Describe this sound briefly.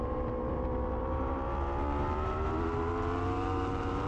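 Yamaha R1's inline-four engine heard onboard at speed on a race track, its revs dropping and climbing again several times, with quick steps in pitch at the gear changes.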